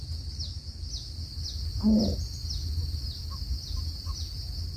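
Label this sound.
coucal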